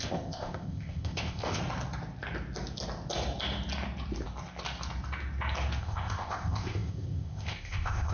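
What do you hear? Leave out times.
Himalayan marmot chewing and biting pineapple: a dense, irregular run of quick crunching and smacking clicks.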